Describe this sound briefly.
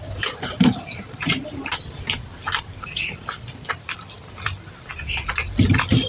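A person chewing a mouthful of rice and curry close to the microphone: a string of irregular short clicks and mouth noises, with fingers mixing rice on a steel plate.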